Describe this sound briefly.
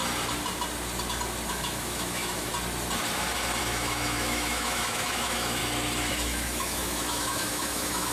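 Automatic screw and foam washer assembly machine running, its vibratory bowl feeder and rotary assembly head giving a steady low hum under a dense clatter of small clicks.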